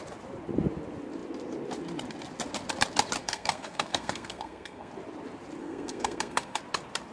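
Kelkit crested pigeons flapping their wings, with quick runs of sharp wing claps coming several times as birds take off and land. Soft cooing sits underneath.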